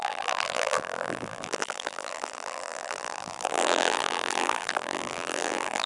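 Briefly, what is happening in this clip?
Skateboard wheels rolling on the smooth concrete of a skatepark bowl, a rough rushing roll that swells and fades as the rider carves, with a few sharp clacks of the board.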